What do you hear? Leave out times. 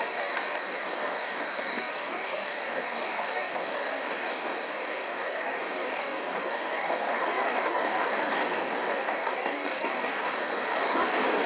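Freight cars of a CSX trash train rolling past: steady noise of steel wheels running on the rails, with a faint thin steady squeal from the wheels.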